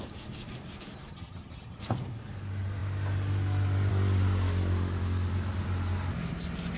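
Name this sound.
road traffic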